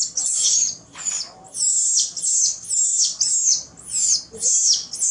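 Infant macaque screaming: a rapid series of shrill cries, each falling in pitch, about two to three a second, cut off abruptly near the end.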